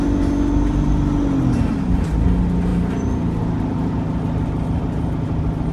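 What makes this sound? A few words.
bus engine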